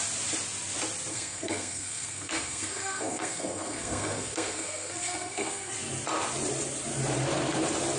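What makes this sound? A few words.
stirring pan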